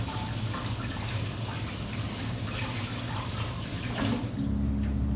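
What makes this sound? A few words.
faucet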